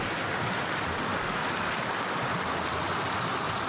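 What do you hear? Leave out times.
A small mountain creek flowing steadily, an even rush of water.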